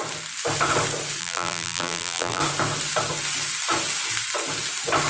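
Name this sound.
stir-frying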